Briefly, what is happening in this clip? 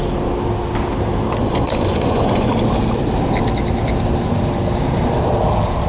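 Handling noise from a baitcasting rod and reel held close to the microphone.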